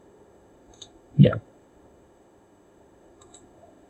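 Two faint computer mouse clicks, one about a second in and one near the end, with a short spoken "yeah" between them; otherwise near silence.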